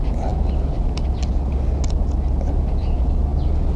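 Side cutters working a small steel bracket off an aluminium heat-sink plate: scattered small metallic clicks and scrapes over a steady low hum.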